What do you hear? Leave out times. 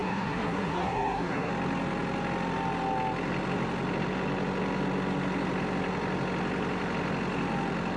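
Kubota L3940 tractor's diesel engine running steadily, with a faint higher whine that wavers in pitch now and then.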